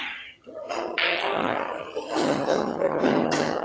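Pool balls after a shot: a sharp click near the start, then a louder rushing noise that sets in about a second in and carries on until near the end.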